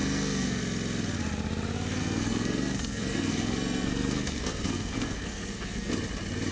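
Yamaha Ténéré 700's 689 cc parallel-twin engine under way on dirt, its pitch climbing and falling several times as the throttle is opened and closed.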